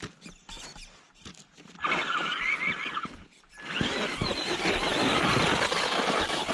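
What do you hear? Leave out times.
Traxxas Stampede two-wheel-drive RC truck on a 2S LiPo, its electric motor whining and tyres churning through snow, in two long surges.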